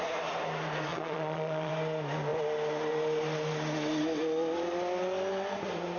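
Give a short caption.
Dallara F302 Formula 3 car's Opel Spiess four-cylinder engine running hard on a hill climb.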